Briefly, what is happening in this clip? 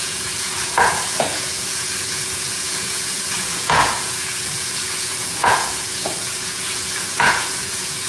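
Kitchen knife slicing a cucumber on a cutting board.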